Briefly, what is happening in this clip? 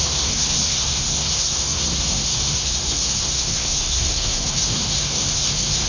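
Cicadas singing in a dense, steady chorus, a continuous shrill high-pitched hiss.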